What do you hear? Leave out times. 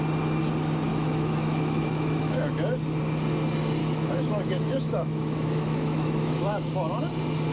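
Circular sawmill running steadily on its engine, a constant drone with overtones.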